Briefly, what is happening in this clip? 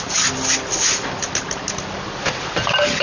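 Flour being sifted through a fine stainless-steel mesh sieve over a glass bowl.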